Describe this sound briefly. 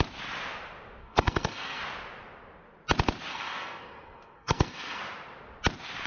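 M2 carbine in .30 Carbine firing on full auto.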